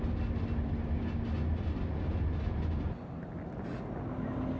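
Passenger train running at speed, heard from inside the carriage: a loud low rumble with fine rail clatter. About three seconds in it cuts to street noise, with a city bus passing and a steady engine hum.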